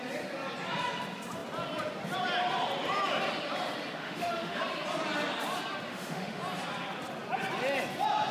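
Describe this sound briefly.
Overlapping voices of spectators and coaches calling out and talking in a large, echoing sports hall.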